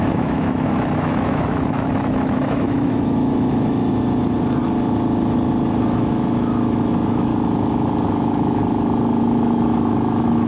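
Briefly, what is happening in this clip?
2002 Harley-Davidson V-Rod's 1131 cc water-cooled V-twin running steadily under way.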